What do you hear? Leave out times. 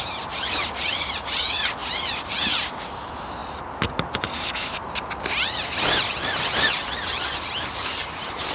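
Long carbon fishing pole (Cadence CP2000) being shipped out, rubbing and sliding through the hands and over its support in a series of repeated strokes.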